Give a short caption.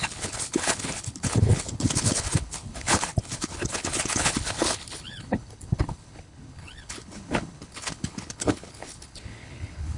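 Scattered rustles, light knocks and clicks of camping gear being handled while a mattress is put into a dome tent.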